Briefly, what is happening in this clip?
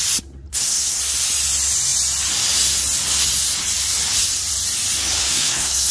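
Gravity-feed automotive paint spray gun spraying red base coat.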